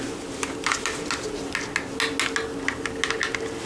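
Quick, irregular light clicks and taps of a small plastic blood glucose monitor being handled, about fifteen to twenty in a few seconds.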